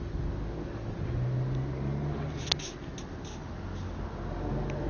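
Heavy truck's diesel engine running at a distance with a steady low rumble. A sharp click about halfway through is followed by a few short hisses.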